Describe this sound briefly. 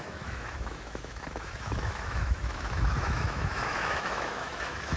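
Skis sliding and scraping over soft snow on a downhill run, a hissing scrape that swells and fades with each turn.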